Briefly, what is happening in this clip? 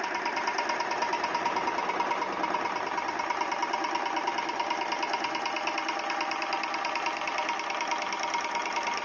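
Huxtable hot air (Stirling) engine running steadily, with a fast, even mechanical rhythm from its piston and crank.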